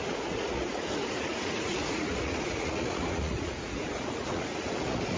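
Sea waves washing steadily, with wind buffeting the microphone in low gusts.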